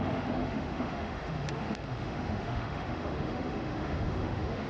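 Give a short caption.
Motor of a small tour boat running steadily as it passes, with a murmur of distant voices in the background.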